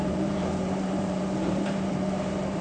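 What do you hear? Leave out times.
Interior of a Comeng electric multiple unit pulling away and accelerating: a steady hum under electric traction motor whine that climbs in pitch as speed builds.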